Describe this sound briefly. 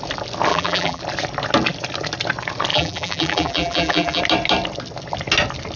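A pot of tapioca pearls boiling, the water bubbling steadily with scattered clinks of the pot and its glass lid.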